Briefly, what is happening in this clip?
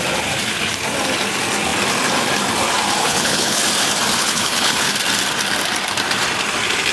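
OO gauge model train running on the layout's track: the steady whirr of the locomotive's small electric motor and the rumble of its wheels on the rails.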